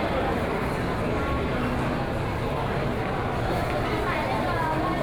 中正區黎明里, Taipei City - Shopping Street
walking in the Underground shopping street, Through a variety of different shops
Please turn up the volume a little
Binaural recordings, Sony PCM D100 + Soundman OKM II